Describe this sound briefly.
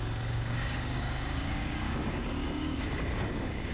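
Motorcycle engine running, its revs rising and falling several times as the bike is ridden through slow, tight corners.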